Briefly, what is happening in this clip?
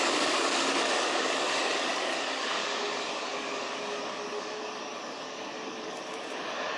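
Rolls-Royce Trent 7000 turbofans of an Airbus A330-900neo coming in to land: a steady jet rumble and whine that grows as the airliner approaches and is loudest as it passes. A whine falls in pitch as it goes by.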